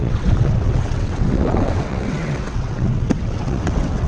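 Wind buffeting the microphone over small surf waves washing in the shallows, with two sharp clicks near the end.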